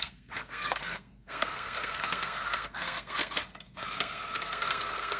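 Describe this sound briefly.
Crane GPL 474 combo vending machine working through a vend.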